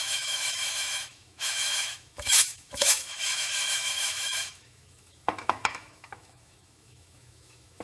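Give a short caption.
Split moong dal dry-roasting in a nonstick pan, stirred and scraped with a spatula.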